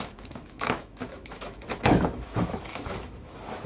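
Large cardboard box being pulled open by hand: a run of scraping, rustling bursts of cardboard flaps rubbing and bending, the loudest about two seconds in.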